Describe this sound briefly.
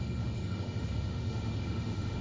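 Loaded log wagons of a freight train rolling past, a steady rumble of wheels on the rails with a thin, steady high ringing over it.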